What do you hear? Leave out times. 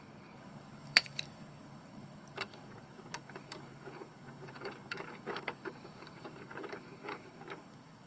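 Handling noises: scattered sharp clicks and taps, with two short stretches of rustling and knocking.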